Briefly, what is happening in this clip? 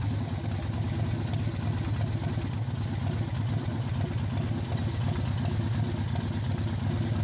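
Ultima 113 air-cooled V-twin motorcycle engine idling.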